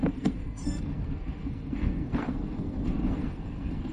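Wind buffeting the camera microphone over the steady rumble of gravel-bike tyres on a dirt road during a descent, with a few sharp clicks and rattles from the bike.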